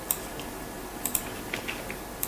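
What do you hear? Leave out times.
Scattered light clicks of a computer mouse and keyboard as a drawing is selected, copied and pasted on screen, some in quick pairs, over a faint steady hum.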